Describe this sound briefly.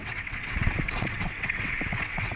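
Mountain bike rolling over a dirt singletrack: tyres crunching on loose dirt and bark, and the bike clattering over bumps with sharp knocks now and then. Wind rumbles in uneven gusts on the camera microphone.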